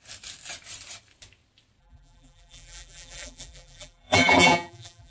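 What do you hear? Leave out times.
A kitchen knife knocking and scraping on a plastic chopping board while a whole raw chicken is handled and cut up, with soft rustling of the wet skin between. There are scattered clatters at irregular intervals.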